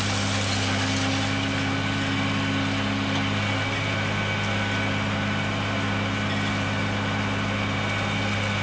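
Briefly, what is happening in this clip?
John Deere 4555 tractor's six-cylinder diesel engine running steadily under load as it pulls a disk harrow through corn stalks.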